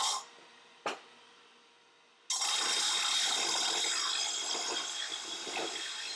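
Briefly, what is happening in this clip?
Skil bench disc sander with a 40-grit pad running.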